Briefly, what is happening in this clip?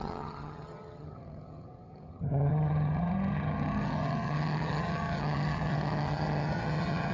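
A 2024 Mustang GT's 5.0-litre V8 with an X-pipe exhaust under hard acceleration. First the car accelerates past and fades away.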